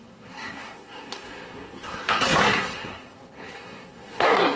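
A door opened and then shut in a kitchen: two clunks about two seconds apart, the second sharper, over a faint steady low hum.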